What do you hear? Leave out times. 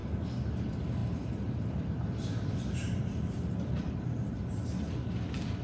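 Steady low hum of room noise in a large hall, with faint shuffling and rustling as people move about.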